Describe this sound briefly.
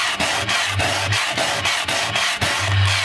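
Hand sanding a wooden hull surface with coarse 80-grit sandpaper: rapid back-and-forth rubbing strokes, a continuous rasping scratch.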